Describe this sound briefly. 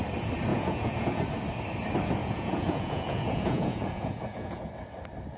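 Passenger coaches of an express train running past at speed: a loud, steady rush of wheel and rail noise.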